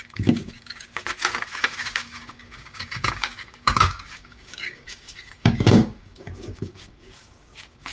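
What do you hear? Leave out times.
Paper being handled and pierced with a hand hole-punching tool: scattered clicks and crackles.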